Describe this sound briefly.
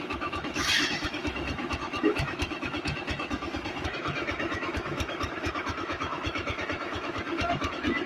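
Concrete mixer's engine running steadily with its drum turning, a fast even beat of firing strokes underneath.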